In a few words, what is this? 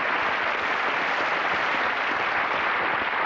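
audience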